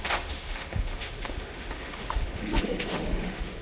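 Footsteps of a crowd walking along a path: irregular clicks and scuffs of shoes and sandals, with no steady rhythm.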